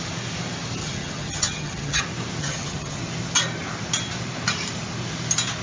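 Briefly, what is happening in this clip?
Food sizzling on a large steel flat-top griddle, with metal spatulas clacking and scraping against the plate at irregular moments, over a steady low hum.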